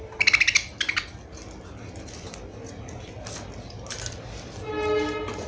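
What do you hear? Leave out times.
Pet budgies in a cage.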